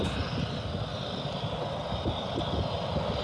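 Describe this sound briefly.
Distant diesel locomotives of an approaching freight train running, a steady low rumble, with irregular low thuds.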